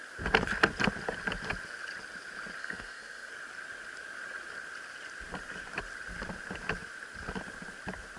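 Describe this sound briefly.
A kayak running a small river rapid: water splashing and slapping against the hull and deck.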